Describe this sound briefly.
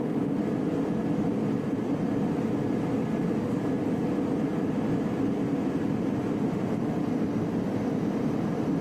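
Steady cabin noise of an Airbus A319-112 on approach, heard from a seat beside the wing: its CFM56 turbofan engines and the rushing airflow make a dense, even hum.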